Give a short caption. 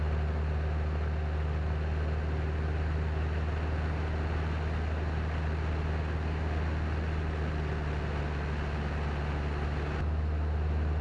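Cessna 172N's four-cylinder Lycoming engine and propeller droning steadily in cruise, heard inside the cabin as a low, even hum under a constant rush of air noise.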